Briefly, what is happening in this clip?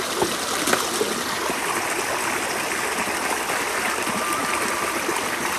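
Small rocky creek running over stones: a steady rush and trickle of water.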